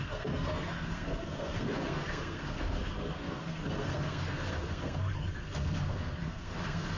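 Muffled underwater sound from a GoPro in a sealed housing on the seabed: a steady low hum with a wash of water noise.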